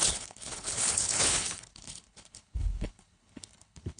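Clear plastic clothing bag crinkling and tearing as it is opened, loudest over the first two seconds, then softer rustling. A dull thump comes a little before three seconds in.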